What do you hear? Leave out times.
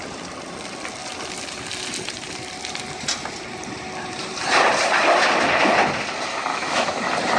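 Liebherr R 966 hydraulic excavator's diesel engine running steadily under load through a dig-and-load cycle. Louder bursts of scraping and clattering come from the bucket working earth and rock.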